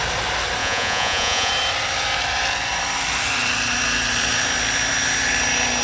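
Electric SAB Goblin 570 RC helicopter hovering low, its motor and rotor giving a steady whine of several tones over the hiss of the blades, with a lower hum joining about halfway through.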